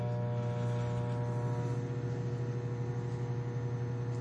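Hamilton Beach microwave oven running with a steady low hum.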